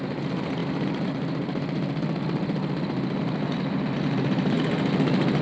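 Pneumatic jackhammers rattling steadily as they break up the street surface, growing a little louder over the few seconds.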